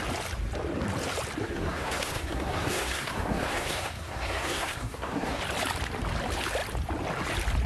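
Legs wading through shin-deep floodwater, the water swishing and sloshing with each stride about once a second. Wind rumbles on the microphone underneath.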